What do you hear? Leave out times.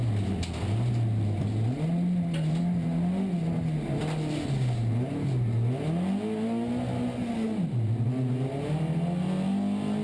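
Saab rallycross car's engine on individual throttle bodies, heard from inside the cockpit, revving hard.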